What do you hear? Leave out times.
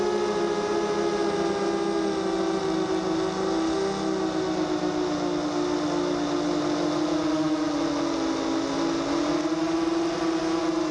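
Drone's motors and propellers whining steadily as it flies, heard from its on-board camera.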